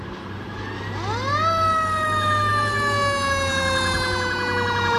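Fire engine siren rising steeply about a second in, then sliding slowly down in pitch as it approaches, over the low rumble of heavy vehicle engines.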